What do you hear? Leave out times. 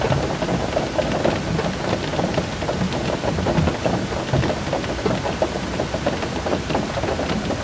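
Gentle rain pattering on a Škoda car's roof and windows, heard from inside the cabin: a soft, even hiss of rain with many scattered single drop ticks.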